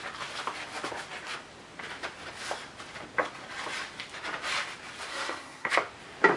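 Leather work gloves being pulled on: faint rubbing and rustling of the gloves on the hands, with a few light clicks.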